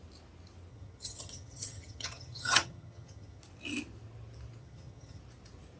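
Pipe cleaners being threaded through a wreath rail frame and twisted: a few short, soft scrapes between about one and three and a half seconds in, over a faint low hum.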